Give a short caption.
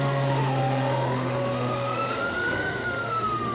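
Air Tractor AT-802's turboprop running loud on a low pass, with a steady whine.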